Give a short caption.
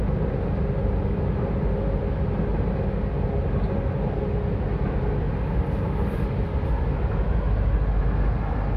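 MTR C-stock train running at speed, heard from inside the passenger car as a steady rumble of wheels on track and running gear.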